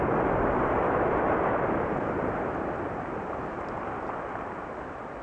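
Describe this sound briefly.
Explosive volcanic eruption blasting out ash and lava bombs, heard as a continuous rushing roar. It swells and eases several times.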